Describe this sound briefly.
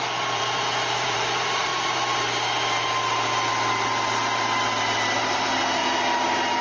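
Tatra 813 8x8 trial truck's diesel engine running steadily.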